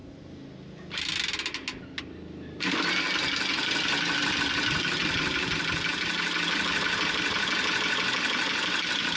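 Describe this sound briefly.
Cordless power cutting tool cutting through the copper refrigerant suction line at the compressor.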